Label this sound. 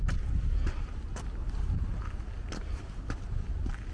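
footsteps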